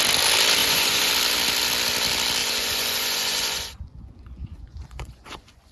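Power drill running steadily for about four seconds and then stopping, used to screw plastic weather strips onto the wall. A few light clicks and taps follow.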